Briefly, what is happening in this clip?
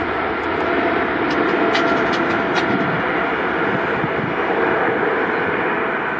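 A Boeing 777-300ER's two GE90-115B turbofan engines at take-off thrust during the take-off roll and lift-off.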